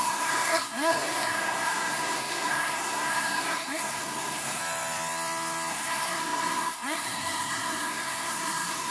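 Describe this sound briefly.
A petrol garden power tool, of the chainsaw or hedge-trimmer kind, running at high revs.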